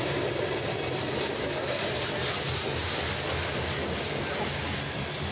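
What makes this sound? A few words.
freight train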